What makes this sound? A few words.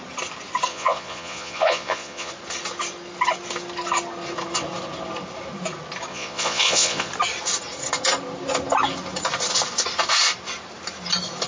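trowel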